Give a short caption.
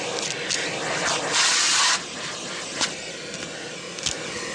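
Shark vacuum cleaner running steadily with its crevice tool on carpet.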